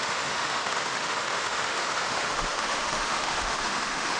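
Steady rain pattering on a fabric canopy overhead, an even hiss of drops.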